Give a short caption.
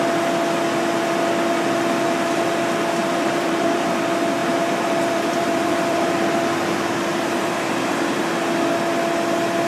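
Engine-driven fire equipment running steadily: a constant droning hum over an even hiss, with no change in speed.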